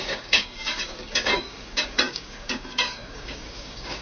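A series of about ten sharp, irregular clicks and light knocks, thinning out towards the end.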